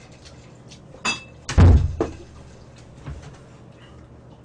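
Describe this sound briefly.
Tableware being handled at a meal: light clicks of chopsticks and bowls.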